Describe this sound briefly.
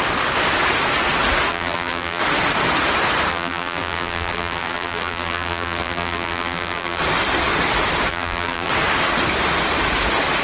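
Shallow creek running over flat rocks, a steady even rush of water.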